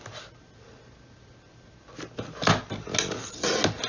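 Fiskars sliding paper trimmer cutting a sheet of patterned paper. The first half is nearly quiet; then a few clicks and one sharp click as the blade carriage is pressed down, followed by the blade scraping along the rail through the paper.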